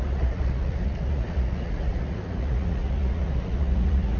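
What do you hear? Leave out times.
A steady low motor hum under a rumble of open-air noise.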